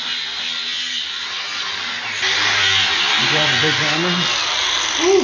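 Angle grinder cutting the cast mounting ear off the top of a transfer case housing. It is a steady high grinding that grows louder about two and a half seconds in as the disc bites harder.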